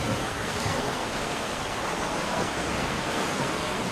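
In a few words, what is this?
rushing noise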